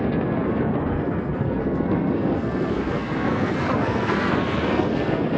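Dash 8 Q400's two turboprop engines and propellers passing low overhead on final approach: a loud, steady noise that grows brighter about two and a half seconds in as the aircraft comes closest. Wind buffets the microphone throughout.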